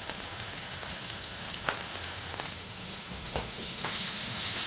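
Battered shrimp frying in hot oil in a stainless steel skillet: a steady crackling sizzle with a few light clicks, which gets louder about four seconds in.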